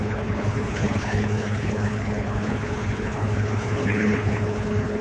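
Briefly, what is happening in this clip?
Ferry's engine running steadily, a constant low hum with a higher tone over it, heard from on board.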